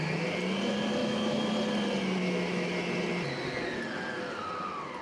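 Stand mixer motor running at high speed, fifth of six speeds, its flat beater beating thick cream cheese frosting in a steel bowl. Near the end the motor winds down with a falling whine and stops.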